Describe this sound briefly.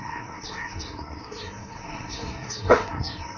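A dog barking a few times.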